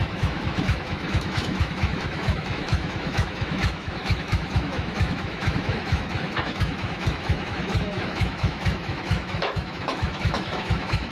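A sawmill's power engine idling with a steady, even low pulse. Scattered sharp knocks run over it as a log is hammered and wedged into place on the mill carriage.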